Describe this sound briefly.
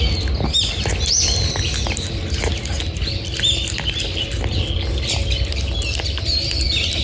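Small birds chirping over and over in quick short calls, over a faint steady low hum.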